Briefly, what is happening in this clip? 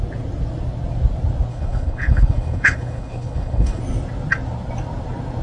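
Kitten eating from a bowl, with a few short, sharp crunches as it chews, over a steady low rumble.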